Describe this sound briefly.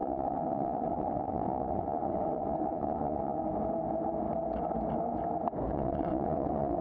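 Steady wind and road noise on a bicycle-mounted camera while riding, with motor traffic running close alongside.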